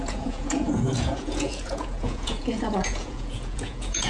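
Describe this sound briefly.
Chopsticks clicking and scraping against a ceramic plate while eating, a few short sharp clicks.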